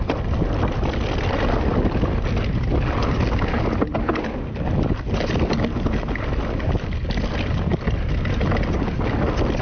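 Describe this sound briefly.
Mountain bike ridden fast down a rough enduro trail: wind rushing over the camera microphone, tyre noise and many small knocks and rattles from the bike.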